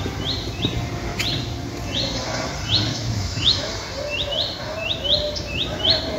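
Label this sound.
bird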